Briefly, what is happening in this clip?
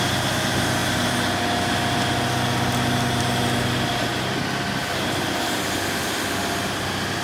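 Hitachi EX2500 hydraulic mining shovel running and working its bucket: steady diesel and hydraulic drone whose pitch rises and falls as the hydraulics take up load.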